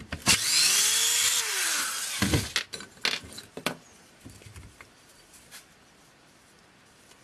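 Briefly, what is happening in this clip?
Handheld electric drill boring into the steel of an old ax head in several bursts, its motor whine rising and falling as it spins up and slows. A few sharp knocks come between the bursts.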